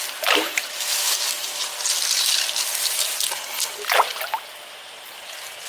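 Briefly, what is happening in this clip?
Water trickling and sloshing.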